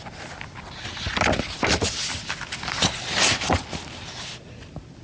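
Handling noise from a phone being picked up and moved over bedding: rustling and several soft knocks, clustered between about one and three and a half seconds in.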